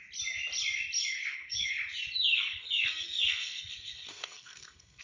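A bird calling close by: a rapid run of about a dozen loud, falling chirps, roughly three a second, that stops near the end.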